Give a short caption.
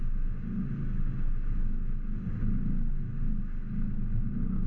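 A 4x4's engine running under load as it drives on a sandy dirt track, heard from a camera mounted on the hood, with wind noise on the microphone.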